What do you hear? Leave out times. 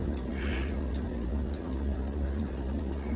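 Harbor Breeze Builder's Best ceiling fan running.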